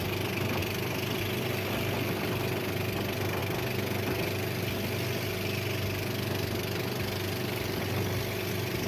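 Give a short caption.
Motor engine running steadily at a constant speed.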